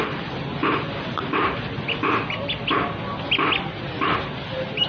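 Ducklings peeping: short, separate calls about one or two a second.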